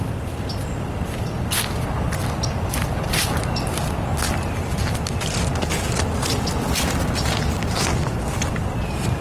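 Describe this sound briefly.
Scattered light knocks, taps and scuffs of rigid foam-board insulation covers being lifted off wooden beehives and set down, with footsteps on grass and leaves.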